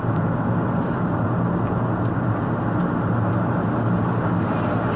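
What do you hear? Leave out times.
A car driving at road speed, heard from inside the cabin: steady tyre and engine noise with a low hum.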